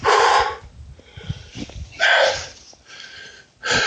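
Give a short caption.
A person breathing hard.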